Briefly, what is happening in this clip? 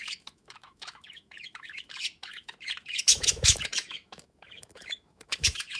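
Budgerigars chattering in quick, busy chirps.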